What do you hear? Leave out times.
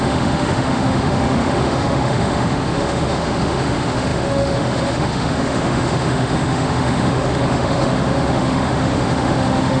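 Semi-truck engine and road noise heard inside the cab while cruising at steady speed: a continuous drone with a steady hum.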